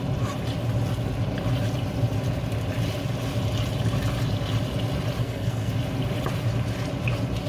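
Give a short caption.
Pork belly sizzling with shrimp paste in a frying pan while a wooden spatula stirs and scrapes it, with scattered light clicks of the spatula against the pan, over a steady low hum.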